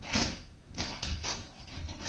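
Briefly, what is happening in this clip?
Coloured pencils clattering against each other in a pencil case as a hand rummages through them, in several short bursts of rattling clicks.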